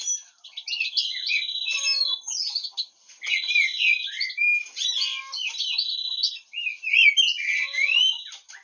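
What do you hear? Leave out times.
Several songbirds, blackbirds among them, singing and chirping together.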